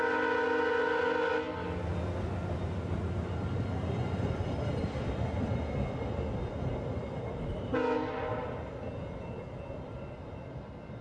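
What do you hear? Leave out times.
Horn of a departing VIA Rail GE P42DC diesel locomotive sounding the grade-crossing signal: long, long, short, long.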